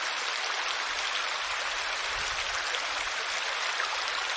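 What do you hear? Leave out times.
Steady rush of running water from a small stream pouring over a low cascade.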